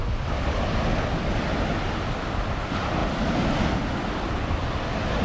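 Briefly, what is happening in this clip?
Sea waves breaking and washing up a sandy beach, the surf swelling and fading with each wave.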